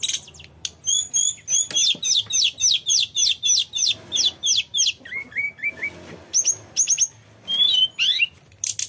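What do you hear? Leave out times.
Male hill blue flycatcher singing on and on: a long, varied run of rapid high trills, chattering phrases and clear whistles with only brief pauses.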